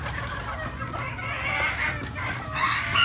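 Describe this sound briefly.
Several chickens clucking, with roosters crowing now and then, and a few sharp knocks among the calls over a steady low hum.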